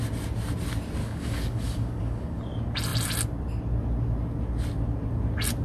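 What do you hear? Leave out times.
Gear lube being squeezed from a pack into a Volvo Penta sterndrive lower unit, gurgling and spluttering as air works back out of the fill hole.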